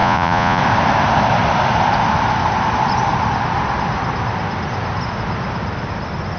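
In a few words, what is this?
vehicle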